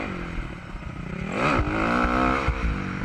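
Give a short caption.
Motocross bike engine racing on a dirt track, its pitch rising and falling over and over as the throttle is opened and closed and the gears change. Occasional clatter and knocks sound over it.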